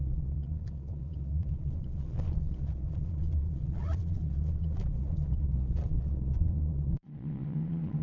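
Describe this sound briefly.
Car cabin noise in a moving taxi: a steady, loud, low road and engine rumble.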